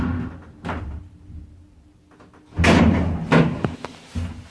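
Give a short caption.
Doors of a 1990 ZREMB elevator clunking and slamming.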